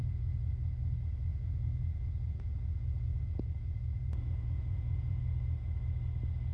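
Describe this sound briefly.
Steady, low engine rumble with an even pulse, with a thin steady high whine over it and a few faint knocks.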